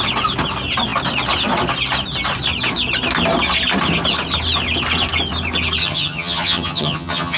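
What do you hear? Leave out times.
Chickens and chicks calling in their coops.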